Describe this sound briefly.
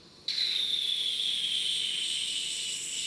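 Vacuum aspirator sucking supernatant and air through a pipette tip.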